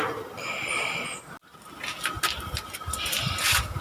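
A bird calling once: a high, steady note about a second long. Scattered faint clicks and knocks follow.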